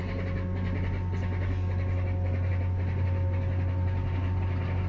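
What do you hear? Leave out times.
A ferry's engines running with a steady, loud low hum and a few faint steady tones above it.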